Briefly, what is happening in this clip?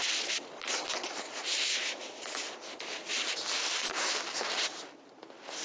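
Handling noise: fabric rubbing and scraping over the phone's microphone in loud bursts, with a few sharp clicks and knocks.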